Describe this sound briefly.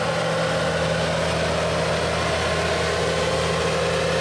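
Bobcat S220 skid-steer loader's engine running steadily as the machine drives with a loaded bucket and raises its lift arms.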